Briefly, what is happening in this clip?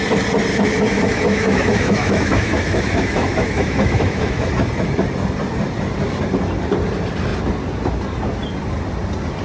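Ffestiniog Railway narrow-gauge steam locomotive working along the platform: regular chuffs with steam hissing from its cylinders.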